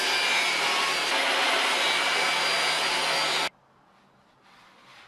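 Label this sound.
table saw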